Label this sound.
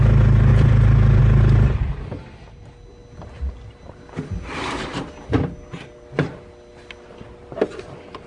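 diesel engine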